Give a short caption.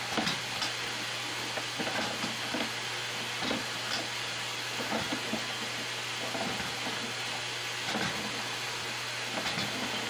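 Sewer inspection camera being pushed through a sewer pipe.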